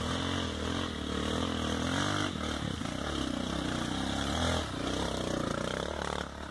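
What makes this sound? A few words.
dirt bike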